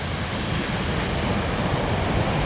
牡丹鄉台26線, Mudan Township - On the coast
On the coast, Sound of the waves
Zoom H2n MS+XY